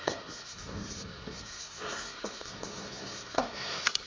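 Marker pen writing on a whiteboard: a run of short, faint strokes.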